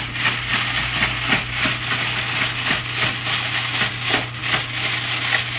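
Lego Technic tracked tank driving off, its single large Power Functions motor turning the plastic tracks and gear train: a dense, continuous clatter of rapid clicks and rattles.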